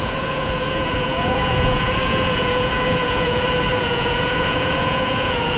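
Electric motors and propellers of a 5-inch FPV quadcopter (Rotor Riot Hypetrain 2306 2450kv brushless motors on 4S) heard through its onboard microphone: a steady, loud multi-tone whine over rushing prop wash. The pitch drops just before the end as the throttle comes off.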